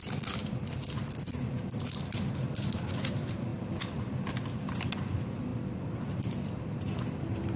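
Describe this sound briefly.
Plastic drinking straws being handled.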